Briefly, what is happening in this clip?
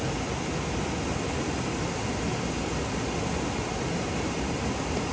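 Steady cockpit noise of an aircraft in high-altitude flight: an even, unbroken rush, heaviest in the low end.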